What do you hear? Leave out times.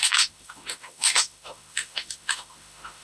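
Glossy pages of a new hardcover comic omnibus crackling as they are turned and flexed apart, in scattered bursts with quiet gaps between.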